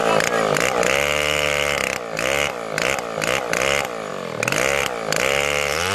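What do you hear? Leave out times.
Yuzhoukee YZ105 105cc two-stroke chainsaw running in a chainsaw mill, cutting a walnut log at a steady high pitch.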